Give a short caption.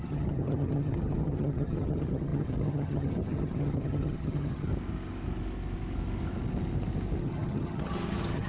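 Boat motor running steadily with wind buffeting the microphone.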